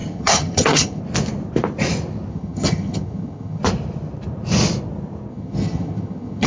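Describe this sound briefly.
Irregular clicks and knocks from a jump rope being handled.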